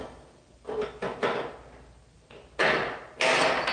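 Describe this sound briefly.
Steel door frame clanking and rattling as a hand tool works its tabs off: a series of irregular metal knocks and scrapes.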